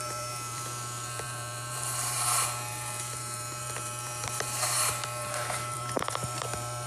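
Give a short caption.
Corded electric hair clippers running with a steady buzz as they cut a man's short hair.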